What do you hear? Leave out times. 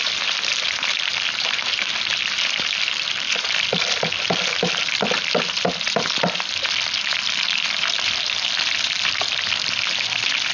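Fish frying in oil in a skillet over a wood fire, a steady sizzle.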